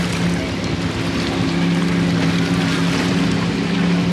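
A boat engine on the river running with a steady drone.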